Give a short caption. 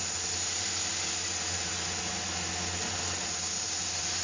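Tormach CNC mill's end mill cutting aluminium under spray coolant.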